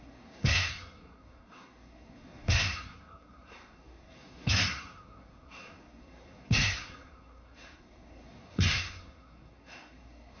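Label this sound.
barbell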